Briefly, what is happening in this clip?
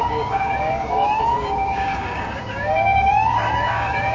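Siren-like whoops, each rising sharply in pitch.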